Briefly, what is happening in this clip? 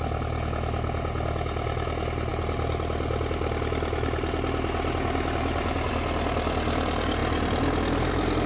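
MTZ-50 tractor's four-cylinder diesel engine running steadily under load while pulling an 18-disc harrow through dry soil.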